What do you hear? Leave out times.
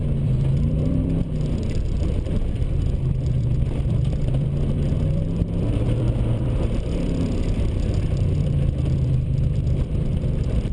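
Ford Raptor pickup driving a dirt trail, heard from inside the cab: the engine note climbs and falls again and again as the throttle is worked, over a steady rumble from the tyres and the road.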